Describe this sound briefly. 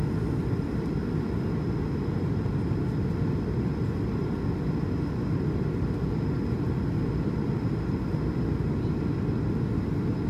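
Steady cabin roar inside an Airbus A220-300 climbing after takeoff: its Pratt & Whitney PW1500G geared turbofan engines and the rush of air over the fuselage, with faint steady whining tones above the low roar.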